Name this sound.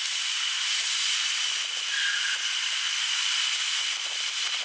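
ambient noise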